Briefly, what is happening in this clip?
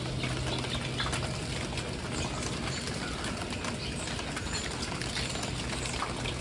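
Birds making short, scattered chirps over light dripping and patter of easing rain.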